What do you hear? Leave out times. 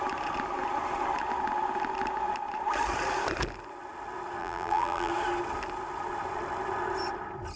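Traxxas Slash Ultimate RC car's electric motor and drivetrain whining under power, with tyre and chassis noise.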